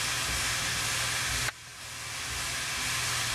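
Loud, steady hiss of escaping steam from a steam locomotive. It cuts off abruptly about one and a half seconds in, then builds up again.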